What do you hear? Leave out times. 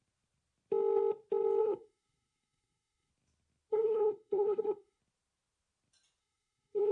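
British telephone ringing tone heard by the caller.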